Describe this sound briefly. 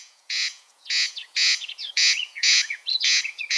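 Corncrake giving its rasping double 'crex crex' call.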